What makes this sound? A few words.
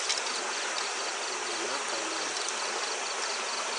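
insects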